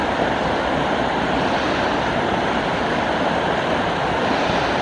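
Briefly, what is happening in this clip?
Steady rush of choppy water breaking around rocks.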